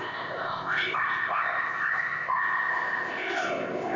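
A dog barking and yipping in high-pitched, drawn-out calls, with people's voices underneath.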